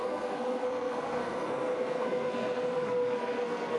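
An SS8 electric locomotive and its passenger coaches running through a station at speed without stopping. The rolling noise is loud and steady, with a steady hum over it as the locomotive passes close by and the coaches follow.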